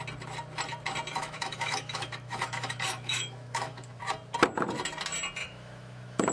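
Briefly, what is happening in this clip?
Hammer tapping on steel bolts threaded into a van's front wheel hub bearing to drive it off the steering knuckle.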